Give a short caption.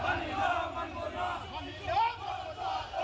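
A large crowd of marching protesters shouting slogans, many men's voices at once without a break.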